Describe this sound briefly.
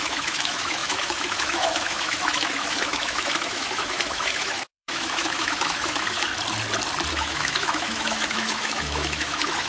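Garden pond bubbler fountain splashing at the surface, a steady trickling of water.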